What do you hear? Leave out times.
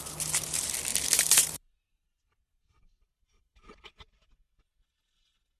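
Dry dead leaves on a tree branch crackling and rustling loudly as a hand grabs and pulls at them, with sharp crunchy clicks.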